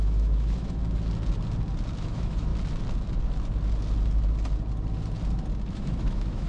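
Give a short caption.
A 2013 Toyota Fortuner's 3.0 L D4D four-cylinder turbo-diesel engine runs steadily under way, with tyre and road noise as a constant low rumble.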